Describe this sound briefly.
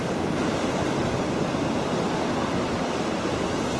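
Rough sea surf: waves breaking in a steady, unbroken rush, with wind on the microphone.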